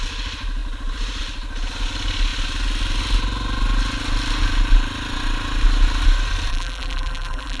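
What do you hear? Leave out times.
Yamaha single-cylinder dirt bike engine running while riding, heard from on board with wind and clatter, its note rising and falling with the throttle.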